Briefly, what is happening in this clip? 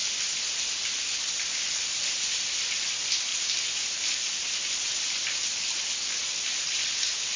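Heavy rain falling steadily: an even hiss scattered with many small drop ticks.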